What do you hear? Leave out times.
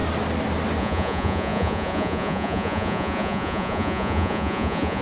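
A river boat's engine running steadily: a constant low drone with a broad rushing noise over it.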